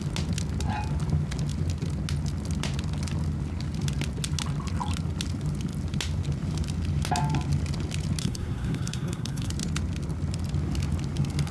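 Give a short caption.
Wood fire crackling in a fireplace: scattered sharp pops and snaps over a low steady hum.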